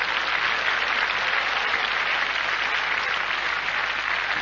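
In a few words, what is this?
audience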